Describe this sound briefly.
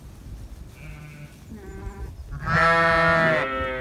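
Zwartbles ewes and lambs bleating.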